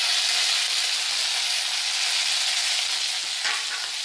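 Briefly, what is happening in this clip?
Sliced onion and green onion leaves sizzling in hot oil in a wok.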